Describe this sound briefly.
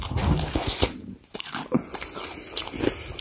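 Close-miked chewing and crunching of crispy pizza.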